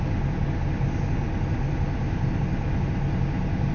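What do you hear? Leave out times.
Mercedes-Benz O530 Citaro Facelift city bus's diesel engine idling steadily at a standstill.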